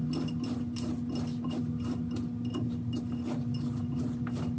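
A spoon stirring dry snack mix of pretzels and cereal in a bowl, making a quick run of light clicks and scrapes, about four or five a second, over a steady low hum.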